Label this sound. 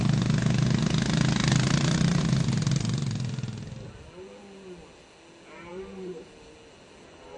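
engine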